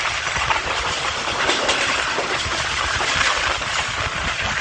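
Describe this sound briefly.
8 Down Tezgam Express passenger train running at speed, heard from on board: a steady rushing rumble of the moving coaches with a constant scatter of clicks and rattles from the wheels on the track.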